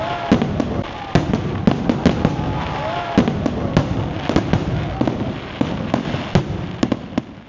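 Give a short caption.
Fireworks.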